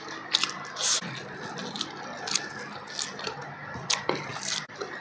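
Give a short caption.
Close-up eating sounds from a person eating fish biryani and fried pieces by hand: chewing and biting, with frequent short wet mouth clicks and small crunches, over a faint steady hum.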